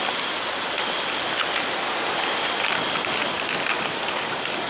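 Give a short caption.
Small handheld firework fizzing with a steady hiss and irregular sharp crackles and pops, over two faint steady high tones.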